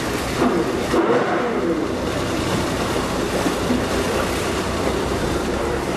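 Speedboat's engine running steadily under way, with water rushing along the hull.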